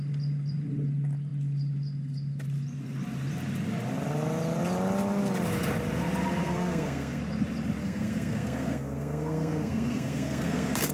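Ford Super Duty pickup truck's engine, humming low at first, then revving up and down several times as the truck drives up. Two sharp knocks come near the end.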